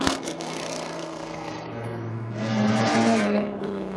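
Sports cars pulling away under acceleration: a Ford Mustang's exhaust with a few sharp pops at the start, then a Nissan 370Z's V6 revving up louder about two and a half seconds in.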